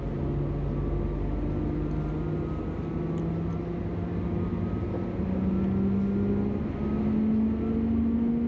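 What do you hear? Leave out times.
Inside a Class 197 diesel multiple unit under way: the underfloor diesel engine and running gear sound continuously.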